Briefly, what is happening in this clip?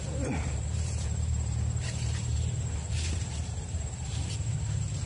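A steady, high-pitched drone of insects, over a low background rumble, with a few faint clicks and rustles scattered through.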